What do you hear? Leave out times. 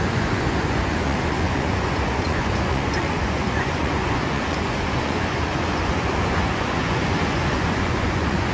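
Big ocean surf breaking along a sandy beach: a steady, continuous wash of noise, heaviest in the low end, with no single wave or other event standing out.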